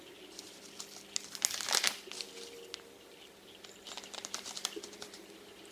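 Flour bag crinkling as it is tipped and shaken, almond flour pouring into a metal measuring cup, with a few light clicks. The rustling is loudest about one and a half seconds in.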